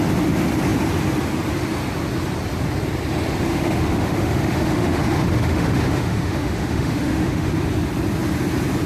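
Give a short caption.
Black Sea storm surf: large waves breaking and washing ashore in foam, a steady dense rush with a strong low rumble.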